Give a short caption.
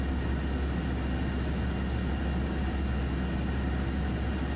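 Embraer E-190's General Electric CF34 turbofan engines running at climb power, heard inside the passenger cabin beside the engine: a loud, steady deep rumble with a few faint steady high whines over it.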